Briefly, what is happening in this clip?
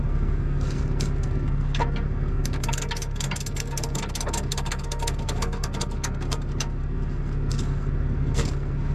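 Tow truck engine idling steadily while metal clicks and rattles come from the wheel-lift's tie-down strap hardware as the car is secured.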